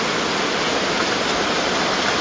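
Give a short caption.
Heavy rain falling steadily, a constant even hiss of downpour on wet ground, leaves and roofs.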